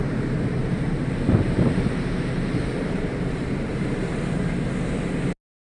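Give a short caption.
Wind rushing over the microphone with the wash of the sea and a low rumble from the moving ferry, heard on its open deck.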